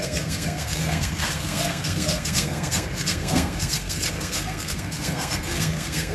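Two cats eating wet cat food from a plastic bag: faint, rapid clicks of chewing and of the plastic under their mouths.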